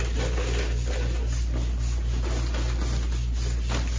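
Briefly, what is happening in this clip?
Plastic bag and sweet wrappers crinkling and rustling as wrapped sweets are handled and dropped into tin cans, with irregular small clicks and taps, over a steady low hum.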